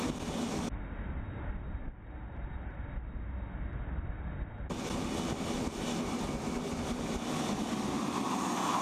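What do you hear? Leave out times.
Homemade kerosene-fuelled turbojet engine, fitted with a flow-straightening exhaust nozzle, running at high power on a thrust-test stand: a loud, steady jet roar.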